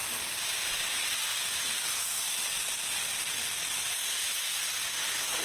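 Potatoes, brinjal and flat beans frying in oil in a metal kadai, a loud steady sizzle as a spatula turns them.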